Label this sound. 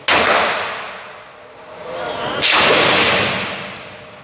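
pistol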